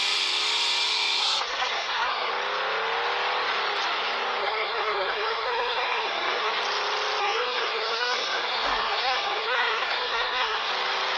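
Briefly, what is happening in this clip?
Radio-controlled scale Scout crawler driving through mud, its motor note rising and falling in long sweeps as the throttle is worked.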